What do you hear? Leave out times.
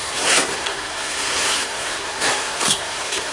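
A car running, a steady low engine hum with scattered clicks and knocks.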